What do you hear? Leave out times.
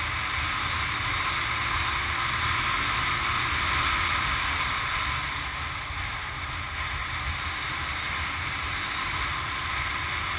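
Motorcycle riding along at road speed, heard from a bike-mounted camera: a steady rush of wind and road noise over the microphone with the engine running underneath, its pitch rising and falling gently.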